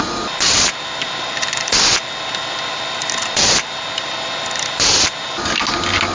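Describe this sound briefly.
Vacuum desoldering gun sucking molten solder from the joints of the power supply's filter capacitors.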